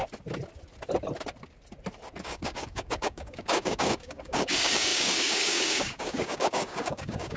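Steel notched trowel scraping and combing tile adhesive over a cement screed floor: a run of short rasping strokes, with a loud steady hiss lasting about a second near the middle and another shorter one near the end.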